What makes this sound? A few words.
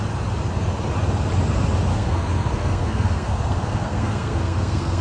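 truck engine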